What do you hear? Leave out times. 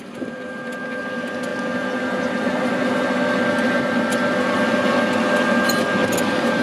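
Small three-wheeled taxi driving, heard from inside its cabin.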